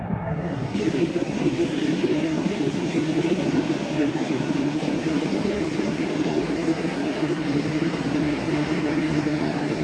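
Twin-engine Beechcraft King Air turboprop taxiing in at close range: a steady drone of turbine whine and spinning propellers, louder from about a second in.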